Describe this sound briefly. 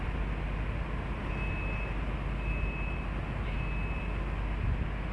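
Diesel locomotive engine idling with a steady low rumble.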